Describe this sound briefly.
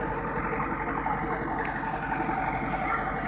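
Backhoe loader's diesel engine running steadily, with faint voices mixed in.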